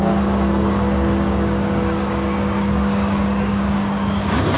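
Monster Jam truck's supercharged V8 engine held at a steady note for several seconds, then revved hard near the end with a rising sweep.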